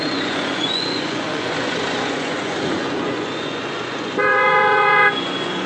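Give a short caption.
City street traffic heard from a moving scooter.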